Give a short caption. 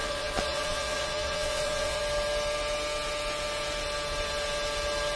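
Onboard sound of a 2010 Red Bull RB6 Formula One car's Renault 2.4-litre V8 engine at high revs, holding a steady, nearly unchanging pitch.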